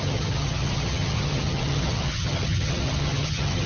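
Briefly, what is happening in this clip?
Steady outdoor background noise: an even hiss with a low, uneven rumble underneath, as of light wind on the camera's microphone.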